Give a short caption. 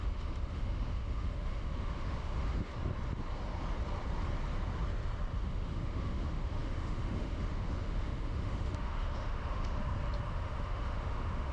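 Gravel bike in motion: wind rushing over the microphone over steady tyre noise.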